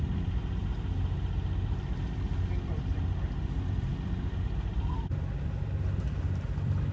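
Sailing yacht's inboard engine running steadily under motor, a low drone under a steady rushing noise.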